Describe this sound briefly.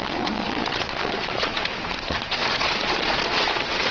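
A crinkly plastic-coated pouch being rubbed, pressed and squeezed by hand: dense, continuous crinkling and crackling.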